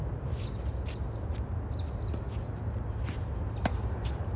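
Tennis rally on a hard court: a sharp pop of the near player's racket striking the ball about four seconds in, with fainter ball hits and bounces and shoe scuffs around it. A steady low rumble runs underneath.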